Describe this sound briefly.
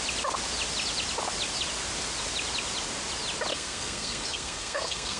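Deutsches Buschhuhn chick peeping.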